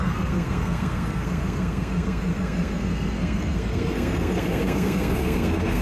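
Train running slowly along the track, heard from on board: a steady rumble with a fast rhythmic pulsing. A low hum grows louder near the end.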